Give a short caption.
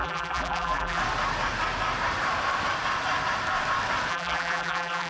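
Model railway train running steadily along its track, heard from on board the train: an even running noise of wheels and mechanism on the rails.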